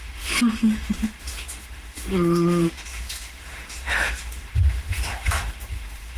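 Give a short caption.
Mouth sounds of a person eating a chicken and kale tortilla wrap: irregular wet chewing and lip smacks.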